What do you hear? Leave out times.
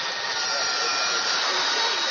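RC model Komatsu excavator running, a steady mechanical whine made of several high tones at once.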